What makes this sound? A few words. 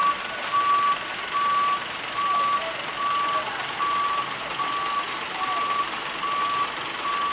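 reversing alarm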